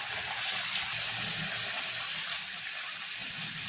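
Nimki (rolled maida dough pieces) deep-frying in oil in a kadhai over a low gas flame: a steady, even sizzle of bubbling oil.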